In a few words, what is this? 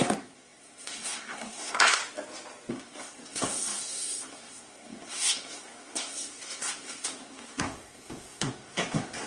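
drill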